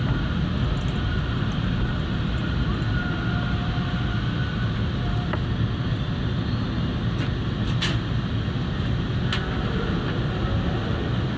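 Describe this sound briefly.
TTC Line 2 subway train running along its tracks, heard from inside the front car: a steady rumble, with several sharp clicks and a few brief, faint squealing tones.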